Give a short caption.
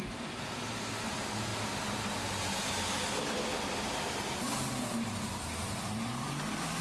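SN95 Ford Mustang engine running loud and revving, its pitch rising and falling several times.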